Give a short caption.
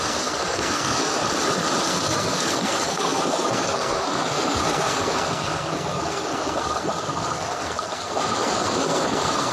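Shallow sea water washing and lapping against shoreline rocks and a concrete wall: a steady rush of small waves that swells a little now and then.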